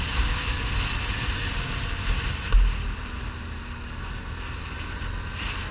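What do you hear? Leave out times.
ATV engine running under way on a gravel track, with wind buffeting the microphone and tyre noise from the loose gravel.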